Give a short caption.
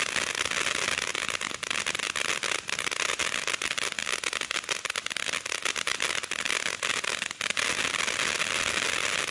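Pagoda Glowing Lotus ground fountain firework spraying sparks with a steady hiss, broken by a single thump.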